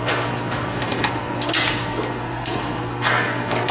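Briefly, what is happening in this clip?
Hand ratchet clicking in quick runs and steel tools clanking against the engine while bolts on the cylinder head are worked loose.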